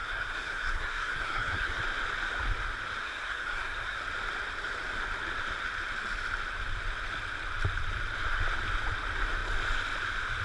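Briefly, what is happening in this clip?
Rushing whitewater of a river in spate, with water splashing against a kayak's bow and paddle strokes, as a steady rush with irregular low thumps throughout.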